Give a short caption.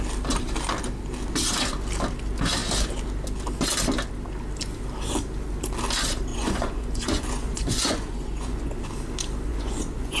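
A person chewing and eating beef noodle soup, with frequent irregular clicks and scrapes of a metal spoon and wooden chopsticks against a steel tray, over a steady low hum.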